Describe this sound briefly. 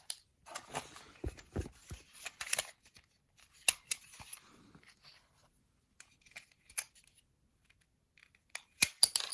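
Sharp plastic clicks and snaps from a toy mini-disc shooter pistol being loaded with small plastic discs and fired, with rattling handling noise in between.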